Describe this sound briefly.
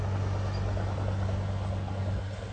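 Komatsu D53P crawler bulldozer's diesel engine running steadily as it works.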